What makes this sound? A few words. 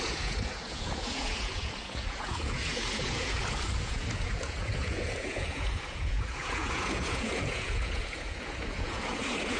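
wind and water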